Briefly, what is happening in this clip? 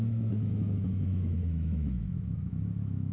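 Yamaha MT-09 SP's inline three-cylinder engine at low riding speed, its revs rising and falling with short throttle blips.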